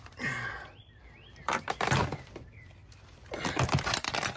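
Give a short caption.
Hand work on a camper's aluminium window frame.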